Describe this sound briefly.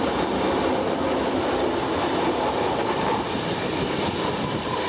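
Running noise of a three-axle B3yG rebuilt passenger coach in motion.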